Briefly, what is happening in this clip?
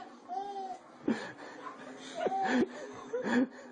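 A baby laughing hard, in several bouts of high belly laughter.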